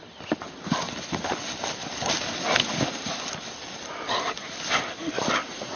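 A dog making short, irregular noisy sounds, a few each second, starting about a second in.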